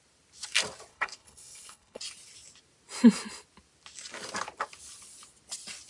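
Paper pages of a spiral-bound diary being turned one after another, each turn a short swish or rustle, several in a row. The loudest stroke, about halfway through, carries a brief low pitched squeak.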